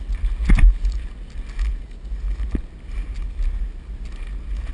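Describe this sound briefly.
Footsteps swishing and crunching through tall dry grass, with a low wind rumble on the microphone.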